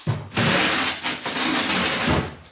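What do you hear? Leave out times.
A freezer being opened and a drawer slid: a couple of knocks and clicks.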